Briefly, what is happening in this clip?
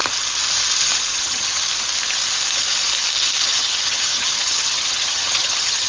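Pieces of fermented pork belly (naem sam chan) sizzling steadily in a frying pan as they sear in their own rendered fat and are turned over with metal tongs.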